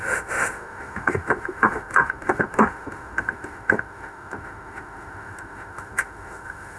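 Irwin Quick-Grip one-handed bar clamp being tightened by pumping its trigger handle: a quick run of sharp clicks, about a dozen over three seconds, then a single click a couple of seconds later.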